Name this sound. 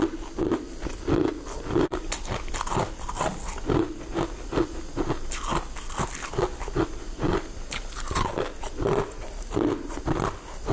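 ice chewing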